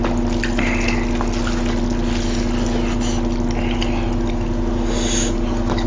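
Steady hum and whir of an electric fan, with faint clicks and wet sounds of chopsticks lifting long sauced noodles from a plastic container.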